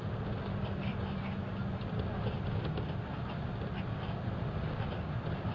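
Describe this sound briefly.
Bus cabin noise while driving: a steady low engine and road rumble.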